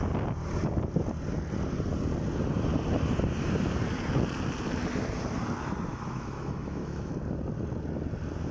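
Motorcycle engine running under way, mixed with steady wind buffeting on the microphone.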